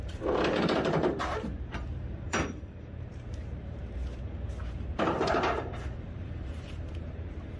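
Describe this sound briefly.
Irregular clinks and knocks from handling load-securing gear, with a few louder scraping rushes, over a steady low rumble.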